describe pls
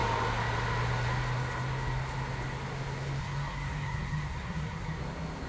Content warning
The recording was made by the tracks not not at the train station. I recorded this on a trail near the Firth of Forth. Waiting for the train :) I think I can hear the sound of the tracks and the passing train with interest. Enjoy.
rail, rail-road, railroad